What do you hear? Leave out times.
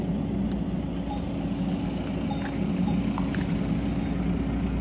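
Cows' hooves clopping on a paved farm lane as the herd walks past, with scattered single steps over a steady low mechanical hum.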